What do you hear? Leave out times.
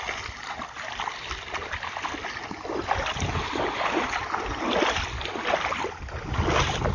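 Feet wading through shallow sea water.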